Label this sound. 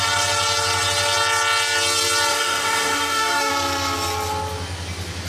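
train horn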